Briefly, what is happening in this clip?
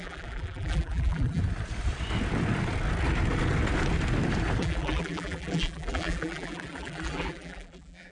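Trek Roscoe 8 hardtail mountain bike riding over a dirt trail: tyres rolling on dirt and gravel with scattered clicks and rattles from the bike, under a heavy rumble of wind on the microphone.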